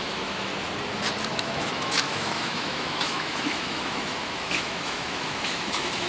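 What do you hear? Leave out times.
Steady rain hiss.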